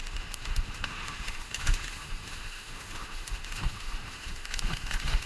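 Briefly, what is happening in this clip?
Mountain bike ridden fast over a dirt track: steady tyre noise on the loose surface, with many irregular knocks and rattles from the bike as it hits bumps.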